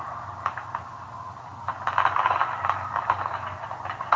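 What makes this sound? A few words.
fireworks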